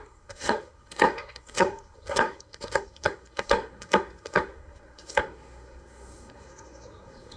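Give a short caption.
Large chef's knife cutting a white onion on a wooden cutting board: a few single cuts.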